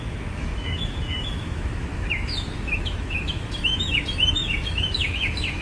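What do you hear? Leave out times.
A small songbird singing: a few short chirps.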